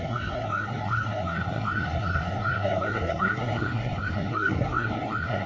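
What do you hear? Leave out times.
Emergency vehicle siren in a rapid yelp.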